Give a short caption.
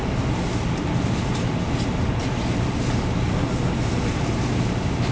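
Steady low rumble of a Shinkansen bullet train, heard from inside the passenger car as it rolls alongside a station platform.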